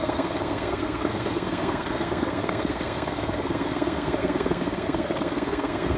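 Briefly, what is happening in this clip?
Sikorsky S-64 Skycrane heavy-lift helicopter hovering with a transmission-tower section slung beneath it. Its rotor noise and twin turbines run steadily throughout, with a constant high turbine whine over the steady rotor noise.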